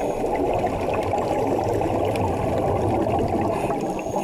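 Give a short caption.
Underwater ambience heard through a camera housing: a steady, dull rushing of water, with a few faint clicks.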